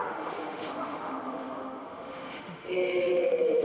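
Speech only: a person talking in Italian over a microphone, with no other sound standing out.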